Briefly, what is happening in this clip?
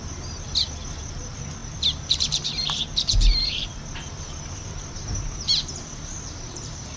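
A steady high-pitched insect trill with scattered short bird chirps.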